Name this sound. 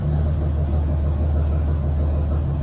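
truck engine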